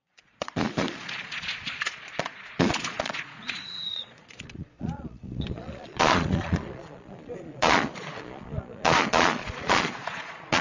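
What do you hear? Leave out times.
Gunfire on a shooting range from several pistols and rifles: many sharp shots, some single and some in quick overlapping strings.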